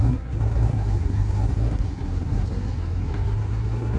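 Steady, deep low-rev engine rumble of cars crawling forward: a modified early-1960s Holden ute pulling slowly away with a Ford Mustang GT idling behind it.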